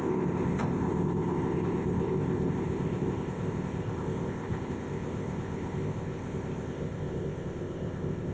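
Steady motor hum of a BUNN commercial coffee grinder grinding beans, fading slowly, with a sharp click about a second in.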